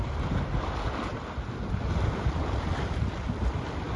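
Hot spring water bubbling and churning steadily where it wells up at the vent, with wind buffeting the microphone.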